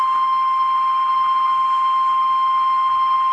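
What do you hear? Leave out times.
NOAA Weather Radio's 1050 Hz warning alarm tone from a weather radio receiver: one steady, high beep held without a break. It is the signal that a warning message is about to be read.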